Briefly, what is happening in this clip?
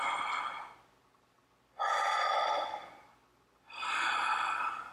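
A man breathing deeply in an inspiratory rib-cage breathing exercise, expanding his rib cage.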